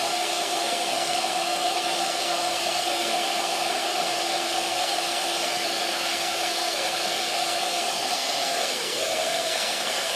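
Shaper Origin handheld CNC router spindle running steadily with a whine over a hiss during an automatic plunge to full depth into a wood corner. Near the end the lower tone stops and the whine briefly drops in pitch, then recovers.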